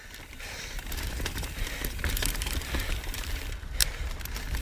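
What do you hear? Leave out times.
Riding a mountain bike fast down a dirt trail: wind buffeting the action camera mic as a heavy rumble, with the knobby tyres crunching over dirt and roots and the bike clattering over bumps.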